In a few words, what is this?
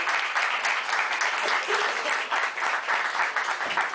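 applause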